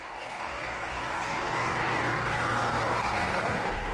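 SM42 (6Dg) diesel shunting locomotive running light engine past, its engine hum and running noise swelling to a peak about three seconds in, then fading.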